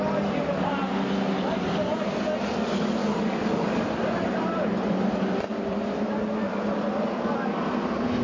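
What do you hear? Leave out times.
Several stockcar engines running hard together, their pitches rising and falling as the cars race round the dirt oval.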